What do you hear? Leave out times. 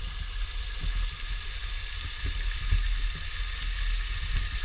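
Water from a small winter waterfall spilling over a dam wall into a pool, a steady rushing hiss, with an uneven low rumble underneath.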